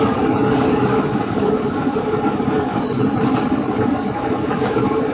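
Steady machinery drone from a shoe-factory assembly line, with its belt conveyor running among other machines. The drone holds at a few low pitches.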